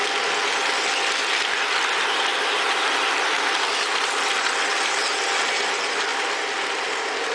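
O-gauge model train running on three-rail track, with a steady rolling clatter of wheels and gear drive picked up close to the rails, over a steady hum.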